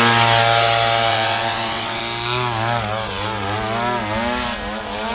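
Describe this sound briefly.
Radio-controlled model airplane's engine throttling up for takeoff.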